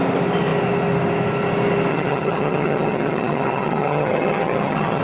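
Steady, loud mechanical rumble and grinding with drawn-out metallic squeals, and a faint high whine that rises and falls twice.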